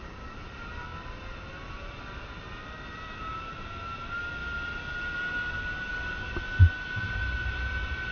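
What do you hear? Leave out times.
Zipline trolley pulleys whining along the steel cable as a rider travels the line.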